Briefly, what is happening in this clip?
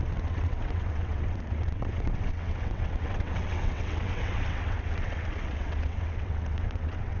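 Steady rain noise outdoors: an even hiss of falling rain over a constant deep rumble, as of wind on the microphone or distant traffic.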